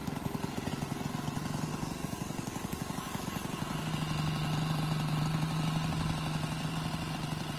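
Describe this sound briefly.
Engine of a concrete mixer machine running with a fast, even chugging.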